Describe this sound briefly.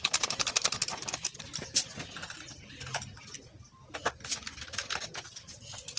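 Light clicks and ticks of a screwdriver and small parts on a TV's sheet-metal back chassis.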